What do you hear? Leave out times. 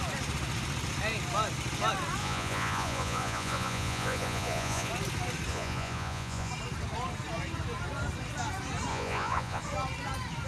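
Go-kart engines running with a steady low drone, with people's voices chattering over it.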